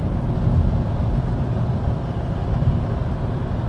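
Steady road and tyre noise inside the cabin of a Volkswagen e-Golf electric car at motorway speed, a low even rumble with no engine note.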